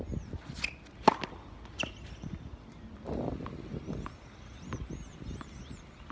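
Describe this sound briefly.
Tennis ball impacts on an outdoor hard court.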